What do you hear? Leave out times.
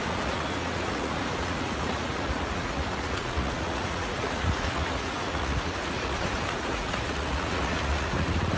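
Landslide: rocks and soil pouring down a hillside in a continuous rushing noise.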